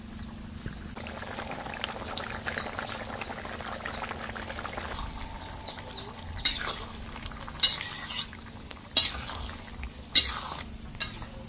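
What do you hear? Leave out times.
A spatula stirring and scraping vegetables in a pan over a wood fire, with a soft frying sizzle and scattered clinks.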